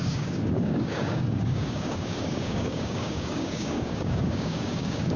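Wind rushing and buffeting on the camera microphone as a snowboard slides downhill, with the board scraping over packed snow.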